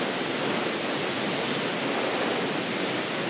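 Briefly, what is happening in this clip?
Wind-driven river waves splashing against a stone-armoured shoreline in strong wind: a loud, steady rushing hiss of water and wind.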